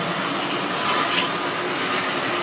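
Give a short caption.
Model railway trains running on the track.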